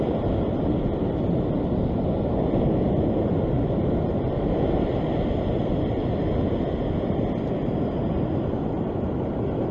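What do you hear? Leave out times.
Ocean surf washing over a rock ledge: a steady rushing wash that swells and eases slightly.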